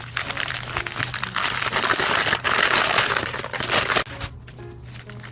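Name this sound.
paper wrapper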